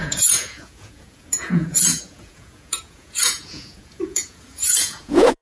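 Steel blade of a Wüsthof Classic 20 cm chef's knife drawn across a rough beach stone in about five short, separate scraping strokes, sharpening the second side of the edge.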